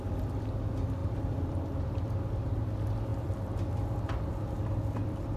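Steady low drone of the 1,000-ft Great Lakes freighter Indiana Harbor's diesel engines as the ship passes close by, with a steady higher hum over it and a few faint ticks.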